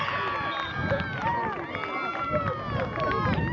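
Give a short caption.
Several voices shouting and calling across an open soccer field, many overlapping at once, with no clear words.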